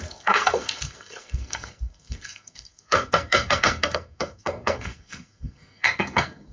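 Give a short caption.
Wooden spoon stirring mutton, onion and whole spices in water inside a metal pressure cooker.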